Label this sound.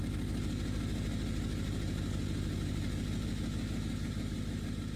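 truck engine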